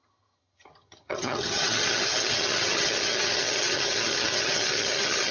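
Boxford metal lathe switched on: a couple of clicks about half a second in, then the machine starts and runs steadily and loudly, the chuck spinning.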